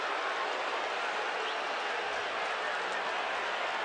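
Baseball stadium crowd reacting to a perfect-game bid broken by a hit-by-pitch with two outs in the ninth: a steady wash of many voices and clapping.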